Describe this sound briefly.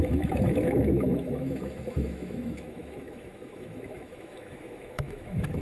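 Muffled underwater sound picked up through a camera housing.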